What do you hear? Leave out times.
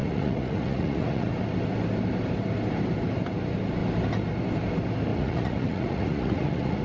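Steady cabin noise of a Boeing 777 taxiing: its jet engines running at idle with a low hum and a continuous rumble from the wheels rolling along the taxiway.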